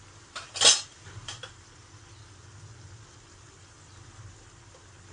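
Kitchen clatter: a sharp knock about half a second in and a lighter one just after, over a low steady hum.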